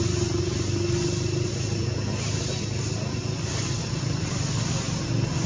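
Steady low engine-like hum, as of a running motor or nearby traffic, with a continuous high hiss above it that swells faintly now and then.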